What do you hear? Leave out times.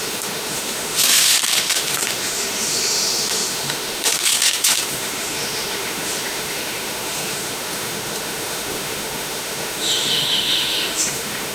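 Crisp shrimp tempura crackling and rustling as it is handled and set onto rice in a wooden bento box. It comes in short bursts, with two longer crunchy stretches. Small birds chirp faintly in the background.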